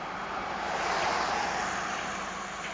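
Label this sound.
truck engine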